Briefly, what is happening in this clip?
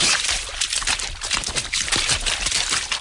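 Water splashing fast.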